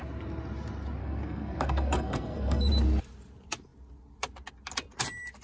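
Plastic ice scraper rasping over a frosted windshield under a low rumble of wind or handling noise, cut off suddenly about three seconds in. Then light clicks and key jingles, with two short high beeps near the end.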